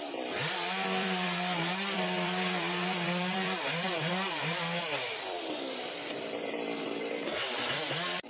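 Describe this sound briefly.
Chainsaw running at high revs while cutting through a large log, its engine pitch dipping and recovering as the chain takes the load of the wood.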